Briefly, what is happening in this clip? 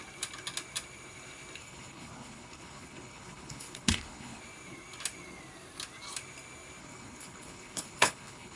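Light clicks and small metallic taps from fingers handling the transport mechanism of an open AKAI GXC-709D cassette deck, with a few sharper clicks.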